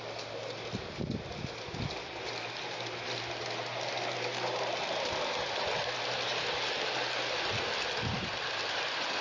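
LGB G-scale model train rolling along outdoor garden track, its wheels running on the rails and growing louder as it comes past close by. A few short low thumps come about a second in and again near the end.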